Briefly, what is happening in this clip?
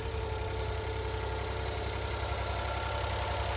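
Honda Acty kei truck's small three-cylinder engine idling steadily.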